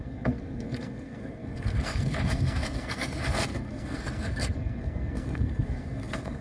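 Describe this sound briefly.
Sledgehammer blows knocking the broken mould and slag off a freshly poured thermite rail weld.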